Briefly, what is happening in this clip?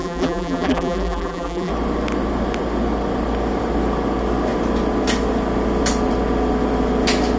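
Steady hum of a stationary electric train's carriage equipment and ventilation, with a few held tones and occasional light clicks.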